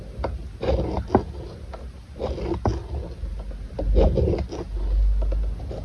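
Ballpoint pen scratching around the slot of a plastic spirograph wheel in strokes of about half a second, with a few sharp clicks in between. A low rumble of handling comes near the end.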